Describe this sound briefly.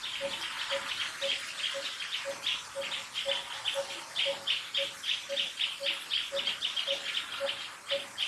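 Birds and insects calling.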